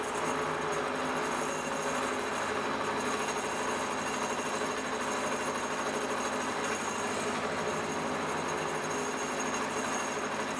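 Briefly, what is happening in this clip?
Vertical milling machine running with its cutter cutting into a metal workpiece as the table is hand-fed.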